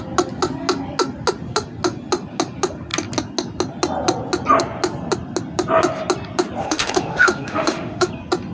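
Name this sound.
clicking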